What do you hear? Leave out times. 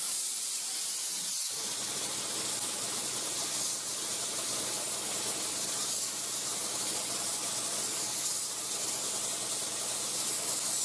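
Binks Model 7 spray gun with a 1.8 mm fluid tip spraying a tack coat of single-stage acrylic urethane at about 25 psi.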